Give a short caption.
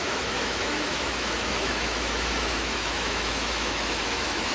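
Rain-season waterfall spilling down a bare rock slab and splashing into a rocky pool: a steady, loud rush of falling water.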